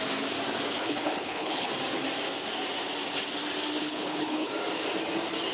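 Keihan 2600-series electric commuter train pulling away and picking up speed, its traction motors whining with a slowly rising pitch over a steady rush of wheel and running noise.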